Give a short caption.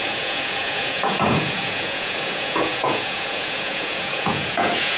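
Grated onion sizzling in melted margarine in a saucepan, with a wooden spoon knocking and scraping against the pan several times.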